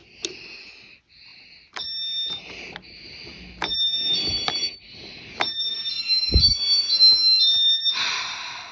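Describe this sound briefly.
Ceiling fan wall control beeping as its buttons are pressed: a run of short, high beeps at a few different pitches, mixed with sharp clicks of the presses.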